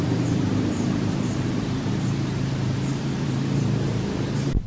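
Steady low hum of a running engine, cut off abruptly by a click near the end.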